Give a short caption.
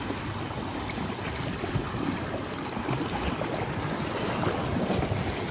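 Water sloshing and trickling along the hull of an inflatable kayak as it glides through calm water.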